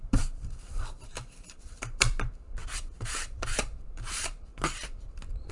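Short rubbing and scraping strokes of cereal-box cardboard panels being handled on a cutting mat, with a single heavy thump near the end.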